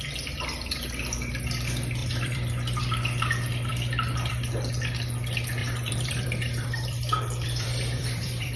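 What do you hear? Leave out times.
Water trickling and dripping in a home aquarium, faint, over a steady low hum.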